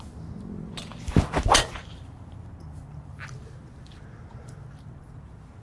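A full driver swing with a PING G430 Max 10K driver: a short swish of the club coming down, then one sharp, loud crack as the titanium driver head strikes the ball, about one and a half seconds in.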